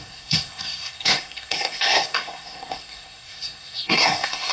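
A metal fork mashing crumbled salted cottage cheese in a ceramic bowl: scattered clinks and scrapes of metal on the bowl. About four seconds in there is a longer, louder scrape as the cheese is scraped out of the bowl.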